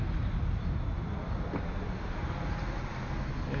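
Steady low background rumble, the kind that road traffic makes, with a single spoken word near the end.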